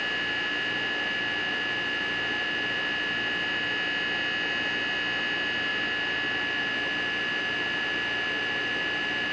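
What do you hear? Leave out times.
A steady electrical hum with a thin high whine, unchanging in level and pitch throughout.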